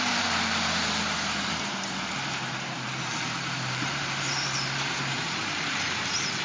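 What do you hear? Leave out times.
New Holland 8970 tractor's six-cylinder diesel engine running under load while pulling a seedbed cultivator across tilled soil, growing steadily louder as it comes closer.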